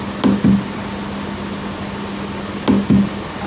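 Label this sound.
trackpad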